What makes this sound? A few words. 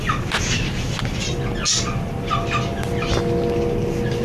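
birds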